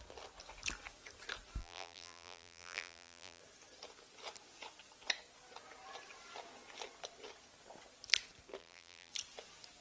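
Close-miked eating sounds of egusi soup and fufu eaten by hand: wet chewing and lip smacks with irregular sharp clicks, loudest one near the end.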